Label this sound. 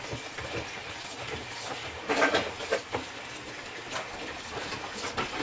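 water tap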